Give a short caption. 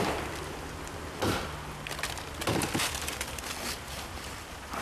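Kukri chopping into a thick dead tree trunk.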